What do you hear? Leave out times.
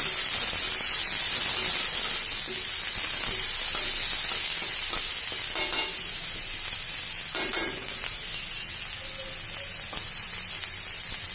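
Chopped onion, green chillies and cumin sizzling in hot oil in a kadhai as they sauté, stirred with a spatula.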